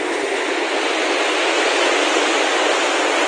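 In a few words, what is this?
river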